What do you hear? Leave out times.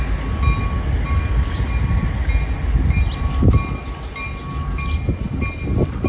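Diesel locomotive running as it slowly approaches along the track, its engine a steady low rumble that builds and holds.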